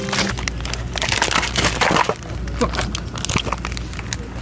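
Plastic sweet bags crinkling as they are handled and pushed along a shelf, densest and loudest about two seconds in, then a few scattered light clicks.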